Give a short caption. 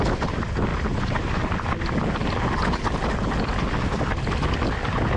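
Wind buffeting an action camera's microphone on a mountain bike moving along a trail: a steady loud rush, with small ticks and rattles from the bike and tyres underneath.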